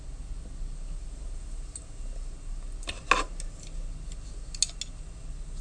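Scattered small clicks and knocks of a metal vernier caliper and a knife being picked up and handled, the loudest a knock about three seconds in, with a brief scrape near the end. A steady low hum runs underneath.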